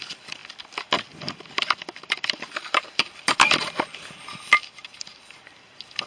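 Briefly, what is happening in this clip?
Dry twigs and leaves rustling and snapping as someone brushes through a hedge.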